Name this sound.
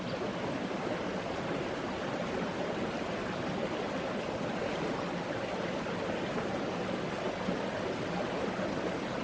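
stream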